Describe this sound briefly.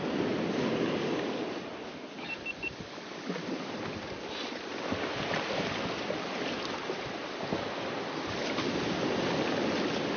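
Waves and wind on the microphone.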